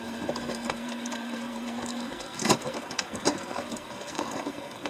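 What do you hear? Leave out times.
Underwater clicking and crackling as crabs pick at chicken bait and clamber on a wire crab trap.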